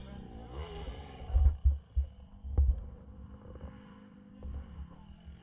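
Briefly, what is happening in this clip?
Irregular low rumbling buffets on the camera microphone, with muffled voices.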